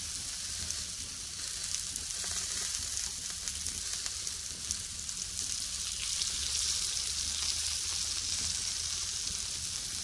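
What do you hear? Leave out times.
Meat sizzling on a grill: a steady high hiss of fat frying.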